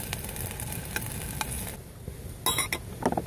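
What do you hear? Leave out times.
Eggs frying in oil in a non-stick frying pan: a loud sizzle as the eggs go into the hot oil, settling to a softer steady sizzle.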